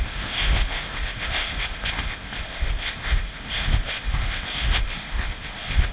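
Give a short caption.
Footsteps crunching in snow at a steady walking pace.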